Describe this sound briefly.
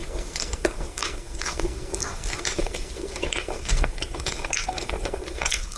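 Close-up crunching and chewing of frozen ice bars dusted with matcha green tea powder: many irregular crisp crunches as the ice is bitten and ground between the teeth.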